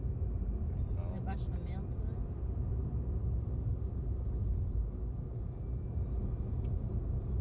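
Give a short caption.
Steady road and engine rumble of a car cruising at highway speed, heard from inside the cabin.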